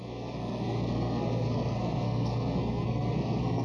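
Truck-mounted crane's engine running steadily as it holds a load on its boom, a low even hum that grows louder over the first second and then holds.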